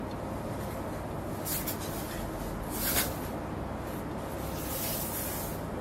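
Silk saree rustling faintly as the cloth is handled and draped, with a few brief swishes, the sharpest about three seconds in, over a steady low hum.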